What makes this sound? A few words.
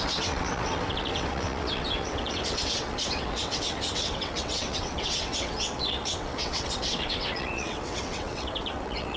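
songbird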